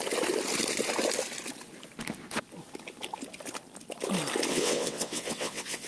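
Water splashing and trickling as a large carp is hauled out in a landing net, with scattered clicks from handling.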